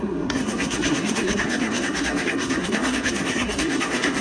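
Rapid back-and-forth scraping of an abrasive over hardened steel, which pauses briefly about half a second in and then runs on steadily. The abrasive is cleaning the scale off the surface so the temper colours can be seen.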